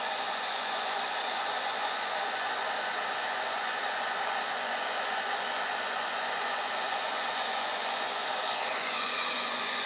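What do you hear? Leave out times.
Heat gun blowing steadily on its hot setting, shrinking heat-shrink tubing over crimped thermistor-wire joints.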